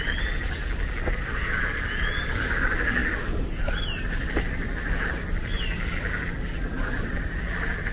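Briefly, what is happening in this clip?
A steady evening chorus of frogs.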